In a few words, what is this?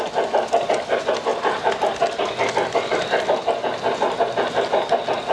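model train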